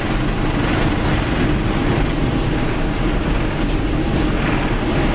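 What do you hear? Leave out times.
Cabin noise of a Boeing 777-300ER's GE90-115B engines at takeoff power.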